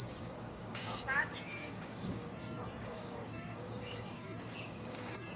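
A bird calling: a short, high call repeated about once a second, with a brief run of quick chirps about a second in.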